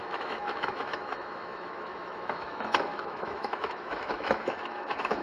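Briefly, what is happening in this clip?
Toy tabletop pinball machine in play: the steel ball rolling and rattling steadily over the plastic playfield, with a handful of sharp plastic clacks from the flippers and bumpers striking it.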